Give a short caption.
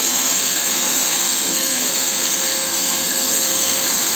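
Bosch PFS 5000 E paint sprayer running steadily: an even, loud air hiss with a constant motor hum as it sprays paint onto a wall.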